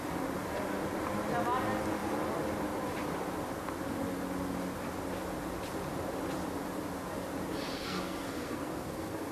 berlin: friedelstraße - the city, the country & me: night traffic
cyclists, passers by, taxis
the city, the country & me: october 27, 2012